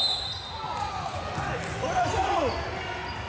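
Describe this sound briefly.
Basketball bouncing on a gym's hardwood floor amid shouting and talking from players and spectators, echoing in the large hall, with a few short high-pitched squeaks.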